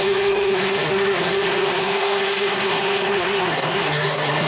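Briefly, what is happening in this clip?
CNC router spindle running at a steady whine while its bit cuts a dished rosette into a wooden board.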